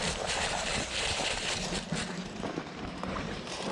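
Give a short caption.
Rustling and handling noise.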